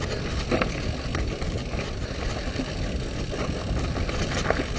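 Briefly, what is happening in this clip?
Mountain bike rattling down a rocky, rooty trail: tyres bumping over stones with many short clicks and knocks from the bike, over a steady low rumble.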